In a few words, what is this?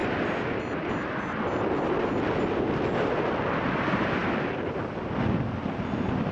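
wind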